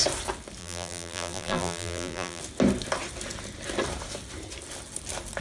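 Very wet bread dough being mixed and scraped around a bowl with a dough scraper: soft sticky squelching and scraping, with small ticks and one sharp knock a little under three seconds in.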